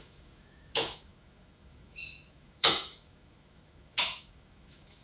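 Three sharp clicks about a second and a half apart, with a fainter one just before them: a wall light switch being flipped.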